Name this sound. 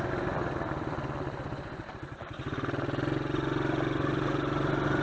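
quad engine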